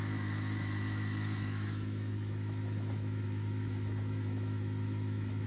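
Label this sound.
outboard motor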